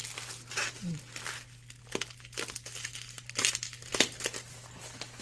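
Plastic bubble wrap crinkling and crackling as it is handled and pulled off a boxed knife, with a few sharper crackles at irregular moments. A steady low hum sits underneath.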